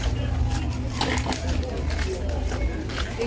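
Busy street ambience: people's voices talking nearby, scattered short clicks and taps, and a steady low rumble underneath.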